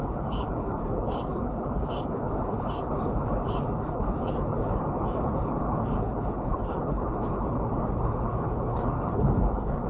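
Steady road and tyre noise inside a car cruising on a freeway, picked up by a dashcam's microphone. A faint short beep repeats a little more than once a second, fading out over the first two thirds, and a low bump sounds near the end.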